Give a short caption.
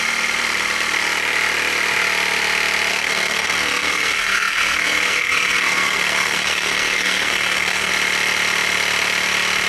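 Compact cordless reciprocating saw with a metal-cutting blade sawing through a thick square steel tube: the saw starts at once and runs without a break.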